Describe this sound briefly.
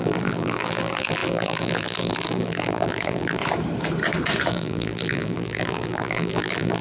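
Wet hands squeezing and rubbing a bar of Sehat red soap in a basin of soapy water, with no sponge: quiet squelching of lather with many small wet crackles and clicks.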